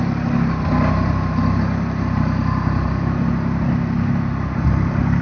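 Compact tractor's engine running steadily under load while pulling a tined cultivator through the soil.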